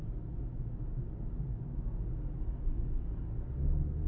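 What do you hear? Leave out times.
Steady low rumble of a car driving on a highway, engine and tyre noise together.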